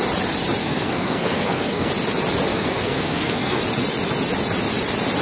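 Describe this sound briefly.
Steady, loud hiss and rush of factory machinery noise, even throughout, with no distinct knocks or rhythm.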